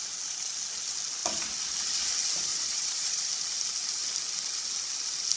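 Chopped onions, tomatoes and green chillies sizzling steadily in hot oil in a pan, with cumin seeds just dropped in. A light knock sounds about a second in.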